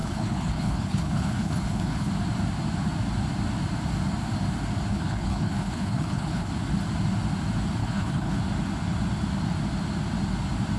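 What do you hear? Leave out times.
Steady low cabin noise of a Boeing 777-300ER taxiing, its GE90 engines running at low power, heard from inside the cabin by a window over the wing.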